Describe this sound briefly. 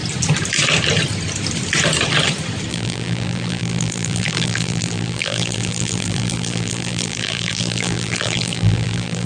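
Water splashing and sloshing in a plastic basin as raw pig offal is scrubbed and rinsed by hand, in irregular bursts.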